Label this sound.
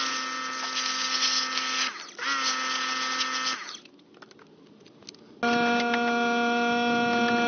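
pressure washer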